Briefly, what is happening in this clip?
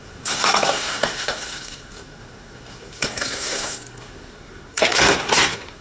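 Ice cubes clattering into a cocktail vessel in four short bursts of hard clinks.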